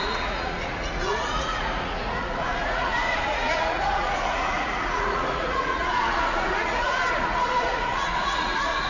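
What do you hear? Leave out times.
Sports-hall din from a wrestling tournament: many overlapping voices of coaches and spectators talking and shouting, with occasional thuds and short high-pitched tones now and then.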